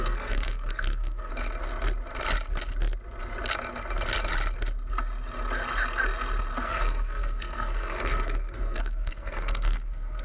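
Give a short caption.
Wind buffeting an action camera's microphone as it is ridden fast along a bumpy dirt trail, with a steady low rumble and constant irregular rattling and knocking from the mount and the ride over the ground.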